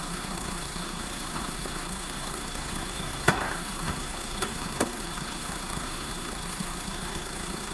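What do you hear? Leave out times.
Opel 2.0 CDTi four-cylinder diesel engine idling steadily with its new timing belt and timing chain fitted.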